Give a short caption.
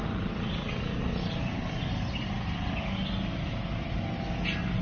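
A steady low rumble, with faint bird chirps here and there.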